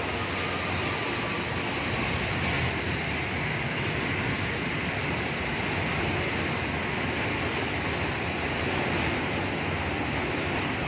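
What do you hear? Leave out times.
A freight train of fuel tank wagons pulling out and rolling past on the rails, making a steady, loud rumble.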